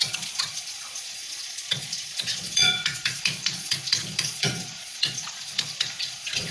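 Raw egg being beaten with a metal spoon in a bowl: quick, irregular clinks of the spoon against the bowl, a few ringing briefly. The sharpest clink comes about two and a half seconds in.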